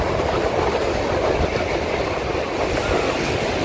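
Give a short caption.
Wind buffeting a phone microphone with a steady low rumble, over the wash of distant surf.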